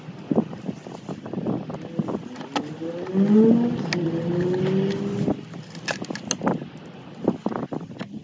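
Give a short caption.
Scattered clicks and knocks of a screwdriver and hands on the hard plastic battery boxes of a mobility scooter's battery pack. A low wavering hum rises and falls in the background a few times.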